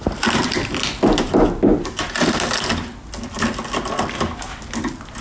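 Irregular clicks and scraping of rotten steel and flaking rust as a hand prods and pulls at a BMW E30 Touring's rusted-through front wheel arch and wing edge. The crumbling sound is a sign of corrosion that has eaten through the panel.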